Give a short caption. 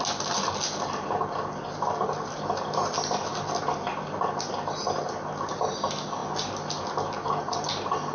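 Small irregular clicks and scratches of a paring knife cutting along a raw prawn's shell to peel and devein it, over a faint steady hum.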